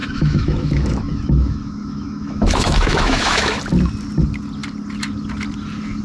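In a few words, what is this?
fish splash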